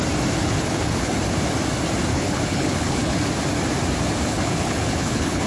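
A 10-metre-high, 15-metre-wide waterfall in heavy flow, water crashing onto rocks and into rapids: a steady, unbroken rush of water.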